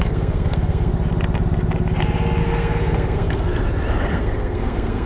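An engine idling with a fast, even low pulse that fades about three and a half seconds in, while a dollar bill is fed into a coin change machine, whose bill acceptor gives a brief thin whir in the middle.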